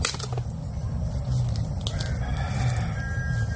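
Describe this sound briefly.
Small machete chopping bamboo stalks: about a dozen sharp knocks, spaced out, with two longer rustles of bamboo leaves and stalks between them.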